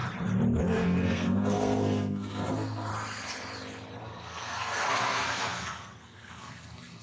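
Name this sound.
vehicle engine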